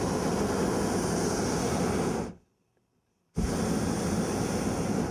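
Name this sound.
balloon burner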